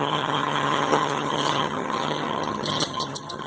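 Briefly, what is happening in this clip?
Wire shopping cart rolling along a hard store floor, its wheels making a steady rolling noise.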